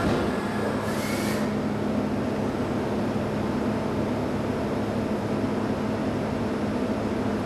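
CNC machining centre running with a steady low hum. About a second in there is a brief hiss and a short rising whine as the head moves the measuring probe toward the shaft.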